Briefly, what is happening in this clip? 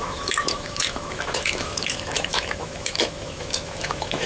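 Close-miked mouth sounds of eating honeycomb and mango popping boba.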